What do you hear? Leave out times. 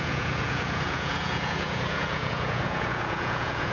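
Several farm tractor engines running steadily as the tractors drive past slowly one after another.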